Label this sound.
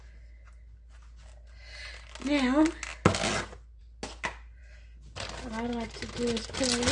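plastic bag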